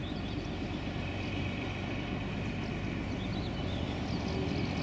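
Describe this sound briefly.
Six-cylinder diesel engine of a 1952 Frichs diesel locomotive running steadily as it hauls its train slowly closer, growing gradually louder.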